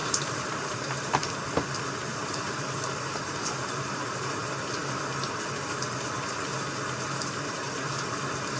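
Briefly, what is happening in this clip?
Steady hiss of a rain-sound ambience track, with a few sharp clicks and knocks.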